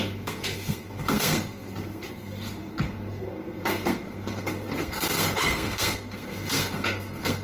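Plastic casing of an HP LaserJet Pro 200 color laser printer being handled: several hollow knocks and clatters, the loudest about one and a half seconds in and a cluster around five seconds in, over a faint steady low hum.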